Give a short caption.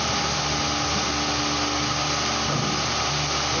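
Woodworking power saw running steadily with its blade spinning free, not yet cutting, over the continuous noise of other workshop machinery.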